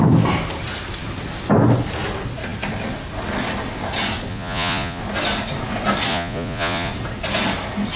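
Two sharp metal knocks about one and a half seconds apart, then a run of small, fainter clicks and rattles, as hands work at the headstock and chuck of a wood lathe.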